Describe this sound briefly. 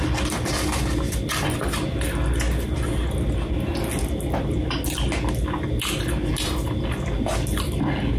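Close-miked chewing and wet mouth sounds of a person eating a burrito bowl, with scattered sharp clicks and taps of a fork scooping against the bowl.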